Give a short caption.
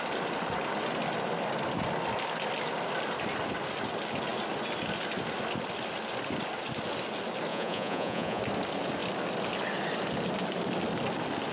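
Steady rain falling: an even hiss with faint, scattered ticks of drops.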